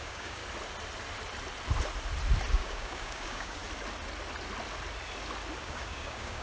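Jordan River current flowing steadily past the bank, an even hiss of moving water. A few low bumps come through about one and a half seconds in.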